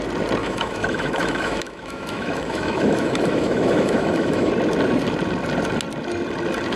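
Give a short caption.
Steady rumble and crunch of wheels rolling along a gravel track, with scattered small clicks of stones.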